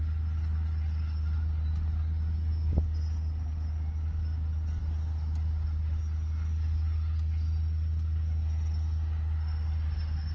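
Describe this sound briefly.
Small Komatsu bulldozer's diesel engine running steadily as it pushes soil.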